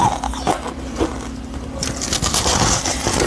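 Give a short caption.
Powdery frozen ice crunching close to a clip-on microphone as it is bitten and chewed: a dense run of sharp cracks and crunches.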